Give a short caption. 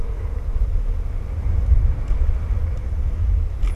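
Steady low rumble of a dog sled running over a packed snow trail, with wind buffeting the camera microphone.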